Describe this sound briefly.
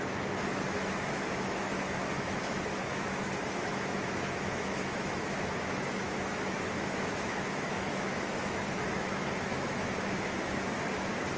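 Steady rain falling, an even hiss of drops that keeps on without a break.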